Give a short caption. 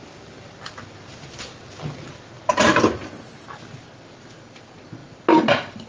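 Earthenware donabe and its ceramic lid clattering and knocking as the pot is covered.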